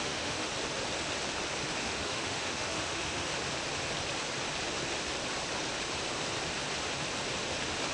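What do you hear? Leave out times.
Mountain stream flowing, a steady, even murmur and rush of water.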